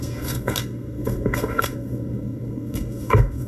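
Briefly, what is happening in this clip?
Tarot cards being shuffled by hand, a soft patter of small card clicks.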